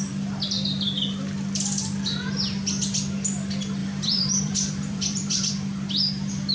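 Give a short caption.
Olive-backed sunbird calling: a rapid, continuous run of short, high, sharp chirps, many sweeping downward in pitch. A steady low hum runs underneath.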